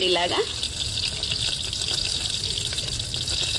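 Water poured onto an unglazed terracotta pot lid, running and spreading steadily across the clay.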